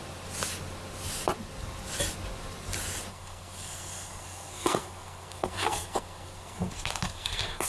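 Grooming brush stroked through a cat's fur: a soft, scratchy rubbing about once a second. There is one sharp click about one and a half seconds in, and several more clicks and knocks in the second half.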